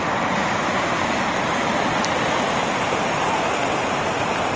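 Mountain stream rushing over rocks: a steady, even sound of flowing water.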